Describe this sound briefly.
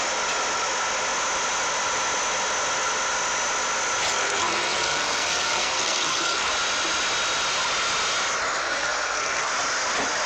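Backhoe loader's diesel engine running loud and steady.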